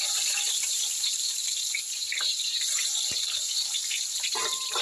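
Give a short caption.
Eggplant pieces frying in hot oil in a wok.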